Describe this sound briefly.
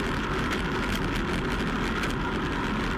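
Loud, steady wind rushing over the microphone of a bike-mounted camera on a road bike at about 50 km/h, mixed with tyre and road noise, with a few short clicks.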